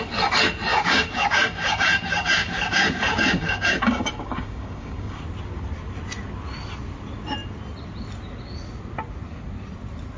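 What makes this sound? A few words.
file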